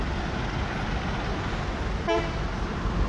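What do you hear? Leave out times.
Road traffic rumbling steadily.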